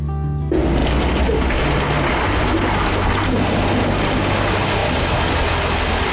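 Leftover boiled soba noodles sizzling and crackling as they deep-fry in oil heated to 150–160 °C. The sizzle starts suddenly a little under a second in and then runs on evenly.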